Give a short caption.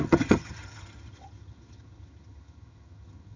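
Plastic swing-lid kitchen bin knocked about by a cat: several short clusters of light knocks and thunks, with quiet gaps between them.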